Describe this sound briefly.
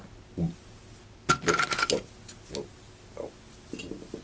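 A person's voice making a string of short non-word vocal noises.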